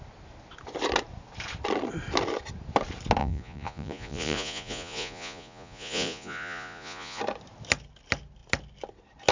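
Hand tools being handled and shifted about: irregular rustling and knocking, then a quick run of sharp clicks and knocks in the last two seconds.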